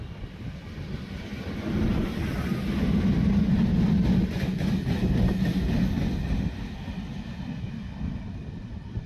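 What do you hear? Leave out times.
SM42 diesel locomotive passing close with three open coal wagons.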